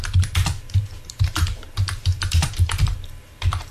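Typing on a computer keyboard: a quick, irregular run of keystrokes entering a line of text.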